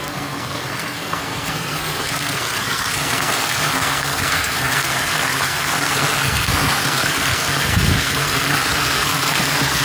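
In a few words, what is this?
flowing water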